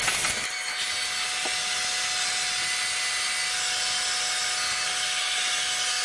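Toyoda horizontal CNC machine drilling the adapter plate: a steady hiss of spindle and cutting, with a faint steady whine.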